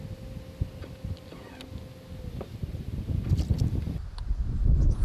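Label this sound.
wind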